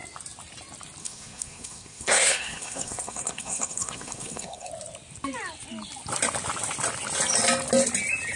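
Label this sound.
pouring liquid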